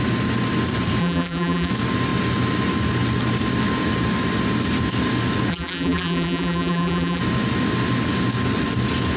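Scattered light clicks and taps, a few at a time and loudest a little past the middle, over a faint steady hum.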